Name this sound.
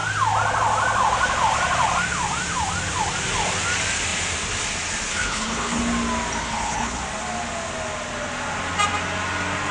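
siren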